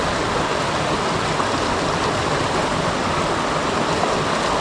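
Mountain creek rushing steadily over rocks and small cascades.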